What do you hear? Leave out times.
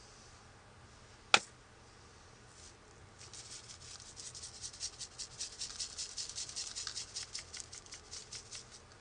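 Spice shaker shaken over a bowl of ground meat.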